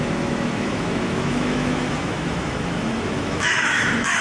Walking then staring at him on a roof.
Tech Note : Ambeo Smart Headset binaural → iPhone, listen with headphones.